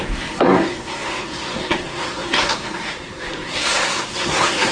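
A sharp knock about half a second in, then a lighter click, and a few soft breathy puffs of a child blowing on a forkful of hot noodles.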